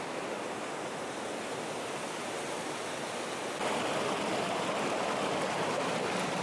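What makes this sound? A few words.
waterfall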